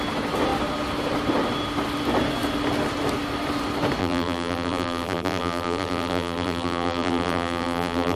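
JR 701-series electric train running at a steady speed, heard from inside the car: continuous wheel-on-rail running noise with a steady hum under it and occasional clicks from the wheels.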